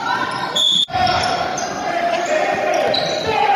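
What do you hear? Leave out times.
Basketball being dribbled on a hardwood gym floor during a game, with players' and spectators' voices echoing around a large gymnasium.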